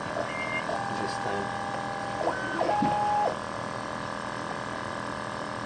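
Stepper motors of a Hyrel Engine HR 3D printer moving its axes: a series of steady whines, each held at one pitch and starting and stopping abruptly. A short higher one comes first, then a longer one of about a second and a half, a brief higher one and another short one, all over a steady background hum.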